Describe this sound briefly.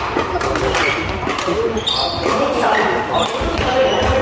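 Badminton rackets striking shuttlecocks: sharp cracks at irregular intervals throughout, ringing in a large, echoing sports hall, with voices chattering.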